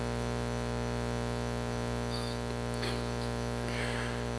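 Steady electrical mains hum with many overtones, a buzz in the recording chain. A few faint rustles near the middle and toward the end.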